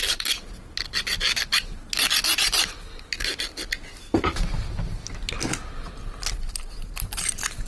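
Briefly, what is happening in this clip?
Hand file rasping the cut end of a short piece of copper pipe, in spells of strokes with pauses between them.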